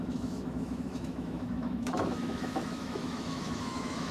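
Lorry engine running steadily while the rig with its trailer turns a tight corner at low speed. There is a sharp knock about two seconds in, followed by a faint thin squeal.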